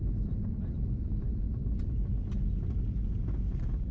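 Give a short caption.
Airliner cabin noise during landing.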